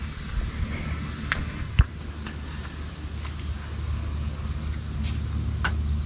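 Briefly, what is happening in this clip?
Steady high-pitched chorus of insects, crickets or katydids, over a faint low hum.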